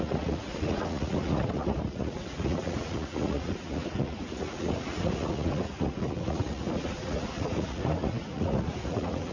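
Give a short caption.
Wind blowing hard on the microphone over the rush of the sea, a loud, steady, fluttering noise with no distinct engine tone.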